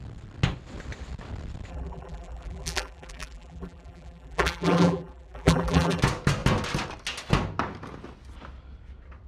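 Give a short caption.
LED backlight strips and thin metal and plastic parts of a flatscreen TV being pried off and handled by hand: irregular bursts of rapid clicks, clatter and rattling separated by short pauses. A low steady hum runs underneath.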